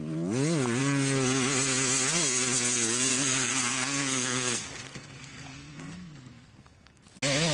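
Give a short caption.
Enduro dirt bike engines revving hard past the track, the pitch rising and falling with throttle and gear changes.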